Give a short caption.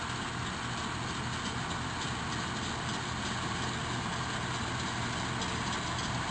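Bizon Z056 combine harvester running while harvesting.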